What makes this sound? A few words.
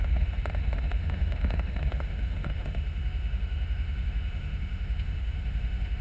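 motorcycle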